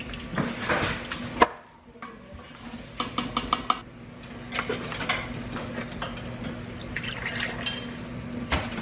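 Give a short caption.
Kitchen handling sounds from a glass flour jar and a glass measuring cup: scattered clinks and knocks over a steady low hum.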